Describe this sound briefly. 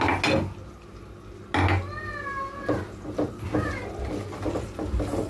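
Wooden spatula and hands knocking and scraping in a frying pan of chopped kokoreç as it is stirred and seasoned.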